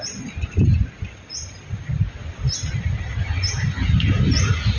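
A bird repeating a short, high chirp about once a second, over a low, uneven rumble.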